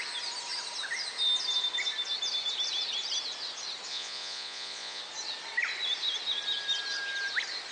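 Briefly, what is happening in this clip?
Many birds chirping and whistling together in a dense, unbroken chorus of short calls. Now and then a faint, very high, thin buzz comes and goes behind it.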